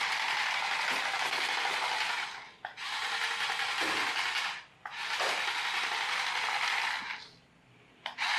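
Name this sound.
toy bulldozer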